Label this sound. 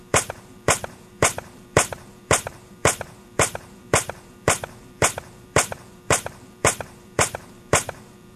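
tapping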